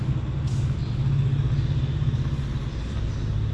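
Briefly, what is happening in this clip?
A steady low rumble that holds at an even level throughout.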